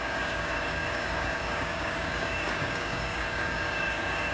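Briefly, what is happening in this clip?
Electric oil extractor pump running steadily, sucking engine oil out of a Yamaha VX Cruiser HO personal watercraft through a tube. A few light knocks of cardboard packaging and an oil filter carton being handled sound over it.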